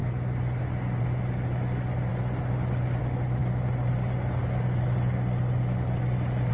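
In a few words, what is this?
combine harvester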